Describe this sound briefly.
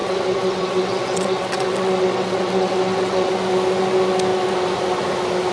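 Krone BiG X 530 self-propelled forage harvester chopping maize: a steady mechanical whine over a broad rushing noise. It grows gradually louder as the machine comes closer.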